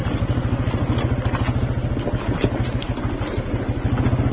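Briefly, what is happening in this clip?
TVS Apache 180 motorcycle's single-cylinder engine running at low speed over a rough dirt track, its note getting louder and softer as the throttle is opened and eased.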